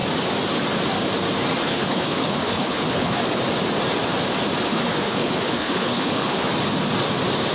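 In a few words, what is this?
background noise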